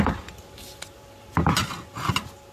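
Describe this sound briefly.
Ceramic plates set down on a wooden board.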